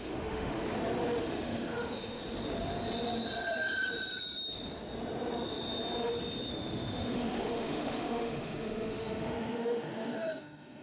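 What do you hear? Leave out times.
Auto rack freight cars rolling past at close range, with steady noise of steel wheels on the rails and many short, high-pitched wheel squeals coming and going.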